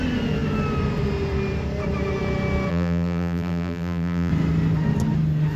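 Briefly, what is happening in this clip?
Apollo IE's V12 engine heard from inside the cabin under hard track driving: the revs fall away.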